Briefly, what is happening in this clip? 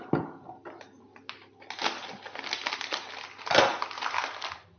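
Plastic food packaging crinkling and rustling as it is handled.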